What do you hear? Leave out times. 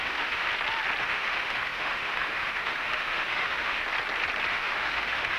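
Studio audience applauding steadily after the number ends.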